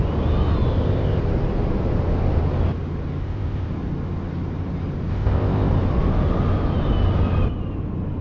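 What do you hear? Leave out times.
Bushcat light-sport aircraft's engine and propeller droning steadily in flight, with wind noise over it. A wavering high whistle rises and falls now and then. The overall sound drops and jumps back several times as the picture switches between cameras.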